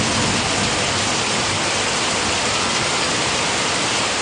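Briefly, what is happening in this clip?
Heavy rain falling steadily on a paved path and grass, an even, unbroken hiss.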